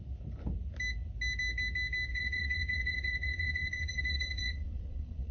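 Kaiweets KM602 multimeter's non-contact voltage alarm, held against a live outlet and plugged-in cord, signalling that it senses AC voltage. One short high beep about a second in, then a fast run of beeps for about three seconds.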